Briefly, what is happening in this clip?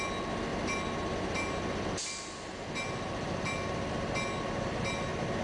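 EMD FL9 diesel locomotive running, heard from its cab: the 567 prime mover and wheels on the rails make a steady loud din, with a faint regular ticking and some wheel squeal on the curving track.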